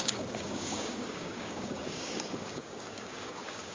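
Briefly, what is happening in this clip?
Steady hiss of wind and water around a small fishing boat on open water.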